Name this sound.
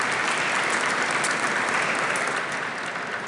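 applause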